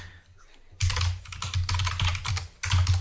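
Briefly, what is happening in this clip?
Typing on a computer keyboard: a lone keystroke, a short pause.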